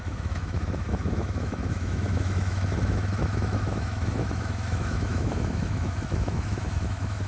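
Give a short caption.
Motorcycle engine running steadily while riding, a constant low hum, with wind rushing over the microphone.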